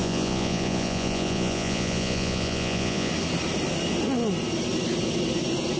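Steady, loud rush of a parked airliner's jet turbine, with high whining tones over it, heard from the cabin door as passengers get off.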